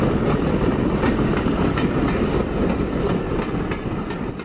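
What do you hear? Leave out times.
A railway train running on the rails.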